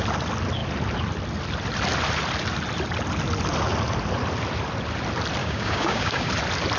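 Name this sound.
sea waves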